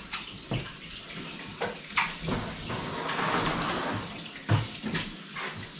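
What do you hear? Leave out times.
Water running from a kitchen faucet into the sink as things are washed, with frequent sharp clinks and knocks of items being handled.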